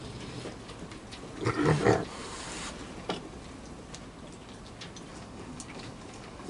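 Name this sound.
raccoon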